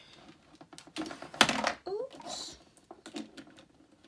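Makeup containers being handled: a run of light plastic clicks and clatter as products are picked up and set down, with one louder knock about one and a half seconds in.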